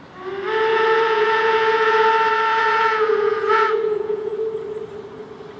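Steam locomotive whistle blown in one long blast of about four seconds, sliding up slightly in pitch as it opens. A brief flare comes near the end before the lowest note trails away.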